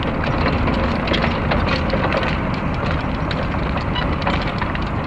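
Bullock cart rolling along a road, its wooden spoked wheels and frame giving off scattered irregular clicks and rattles over a steady background hiss.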